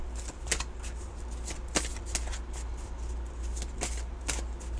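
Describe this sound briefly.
An oracle card deck being shuffled by hand: a steady stream of irregular, crisp card slaps and clicks as packets of cards are slid and dropped against each other.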